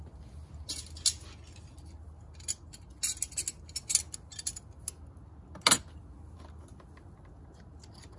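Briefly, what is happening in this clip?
Irregular small metallic clicks and taps as pliers grip and bend a car battery cable's terminal clamp.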